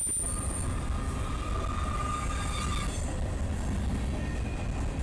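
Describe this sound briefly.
Freight train of covered hopper cars rolling past close by: a loud, steady rumble of wheels on rail.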